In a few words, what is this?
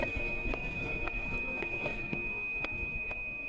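sine tone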